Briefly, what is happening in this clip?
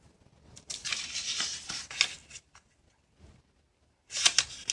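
Sheet of origami paper being folded by hand: bursts of rustling with sharp creasing strokes, broken by a few short silent pauses.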